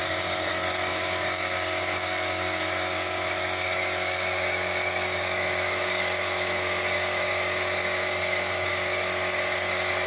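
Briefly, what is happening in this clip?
Small electric air compressor running with a steady whine.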